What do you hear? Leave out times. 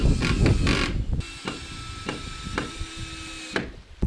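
Carpentry on wooden formwork boards: a run of sharp wooden knocks and clatters.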